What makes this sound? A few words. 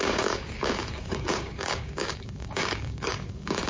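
chewing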